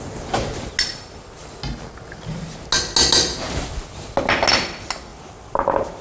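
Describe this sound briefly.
A metal spoon and utensils clinking against a cooking pot.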